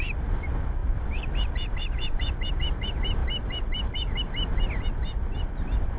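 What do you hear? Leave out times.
Ospreys calling.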